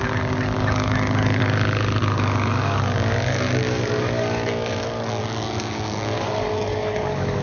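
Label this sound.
motorcycle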